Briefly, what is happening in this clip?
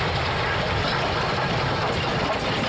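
OO-gauge model trains running past on the layout's track: an even clatter of small wheels over the rail joints with the running of the locomotive motors, in three separate passes with abrupt changes between them.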